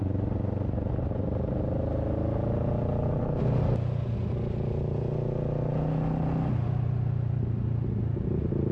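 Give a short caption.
2009 Kawasaki Versys 650's parallel-twin engine running under way.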